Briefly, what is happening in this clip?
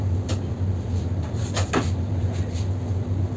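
A steady low hum.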